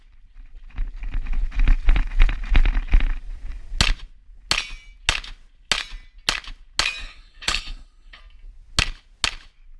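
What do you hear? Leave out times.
Pistol shots during a USPSA practical-shooting stage run: about fourteen sharp shots, some in quick pairs and some in a fast string, with pauses between strings. Between the strings there is a rushing noise as the shooter moves.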